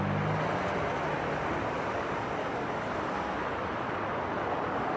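Steady road traffic noise from cars and coaches circling a large roundabout. A low engine hum fades out within the first second.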